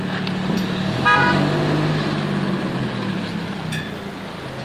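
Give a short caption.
Alpine-Renault A310's engine running at low revs, the pitch rising and falling as the car manoeuvres slowly, with people talking nearby.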